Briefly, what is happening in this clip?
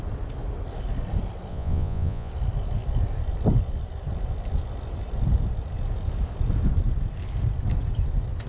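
Wind buffeting the microphone of a moving bicycle rider: a steady low rumble.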